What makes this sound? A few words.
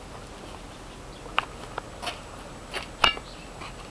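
click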